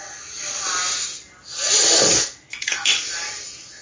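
Breathing close to the microphone, with one louder breath about halfway through, then a few sharp clicks and taps as a colouring pencil is handled on the table.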